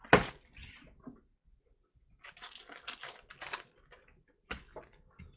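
Foil wrapper of a Panini Prizm Draft Picks football card pack crinkling as it is torn open by hand, with a sharp tap just after the start and another short click near the end.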